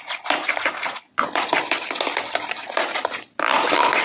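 Thick semolina batter being beaten by hand in a steel bowl: rapid wet scraping and slapping strokes against the metal, briefly pausing twice and getting louder near the end.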